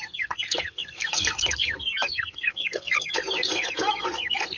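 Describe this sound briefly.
Grey francolin chicks chirping continuously: many rapid, high, short falling peeps overlapping, with scattered louder, sharper calls. A single dull knock sounds late on.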